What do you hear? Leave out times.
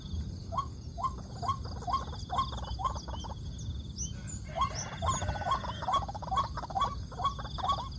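White-breasted waterhen calls.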